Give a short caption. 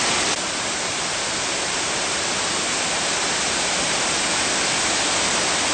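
Waterfall cascading over rocks: a loud, steady rush of water.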